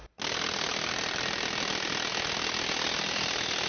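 A .401-shank pneumatic air hammer firing continuously into a steel test fixture on 150 PSI air. It starts just under half a second in and runs as a steady, dense, rapid hammering.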